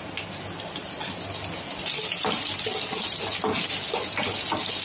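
Slit green chillies frying in hot sesame oil in a pan. The oil sizzles faintly at first, then louder from about two seconds in, while a spoon stirring the tempering clicks against the pan several times.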